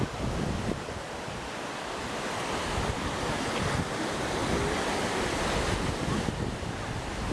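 Surf washing onto a sandy beach as a steady rush, with wind buffeting the microphone in low, irregular gusts.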